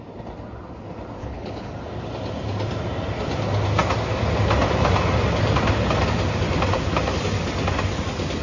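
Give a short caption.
JR Shikoku 2700 series diesel express train passing at speed.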